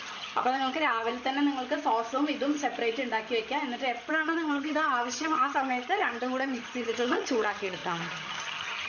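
A woman talking over a low sizzle of sauce cooking in a frying pan as it is stirred. The sound cuts out briefly just before the end.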